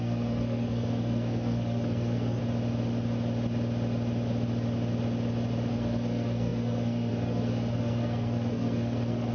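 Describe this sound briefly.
Beechcraft Bonanza A36's six-cylinder piston engine and propeller droning steadily, heard inside the cockpit, with an even low hum that holds the same pitch and level throughout.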